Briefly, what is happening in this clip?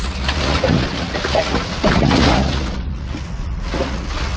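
Plastic packaging, bubble wrap and plastic cups rustling and crinkling as they are pushed around by hand.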